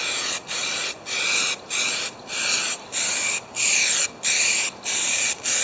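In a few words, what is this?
spray can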